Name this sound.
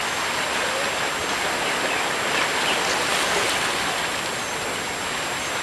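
sea waves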